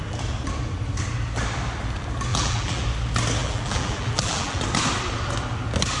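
Badminton rally in a large indoor hall: sharp racket strikes on the shuttlecock about once a second, mixed with hits from neighbouring courts, over a steady low hum.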